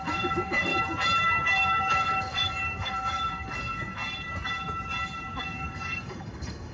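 A train bell ringing steadily at about two strikes a second, each strike ringing on, and stopping about six and a half seconds in, over the low rumble of the small ride train running along its track.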